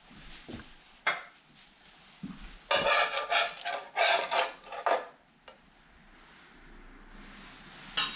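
Dishes and utensils clattering and scraping: a dense run of clinks and scrapes lasting about two seconds midway, a few lighter knocks before it, and one sharp clink near the end.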